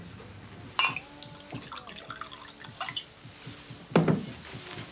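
A glass clinks, then whisky is poured from a bottle into a glass with faint glugging tones, and a louder knock follows about four seconds in.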